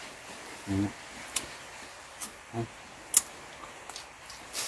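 Two men eating grilled fish by hand: two short murmured vocal sounds, a few small sharp clicks as the fish is picked apart and chewed, and a short burst of hiss near the end.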